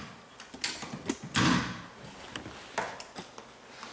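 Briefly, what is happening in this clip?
Carpet installer's hand tools and power stretcher being handled and set down: a string of sharp clacks and knocks.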